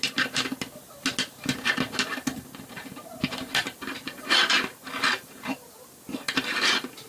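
Plastic K'NEX rods and connectors clicking and rattling as they are pressed and fitted together by hand: a quick run of light clicks, with a few brief scrapes of plastic sliding on plastic.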